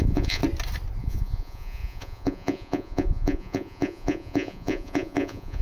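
Quick light hammer taps on a piston crown, about four a second, driving the replacement piston through a ring compressor into a cylinder bore of a BMW S63TU V8. The tapping pauses about half a second in, resumes, and stops about five seconds in as the piston slides into the bore.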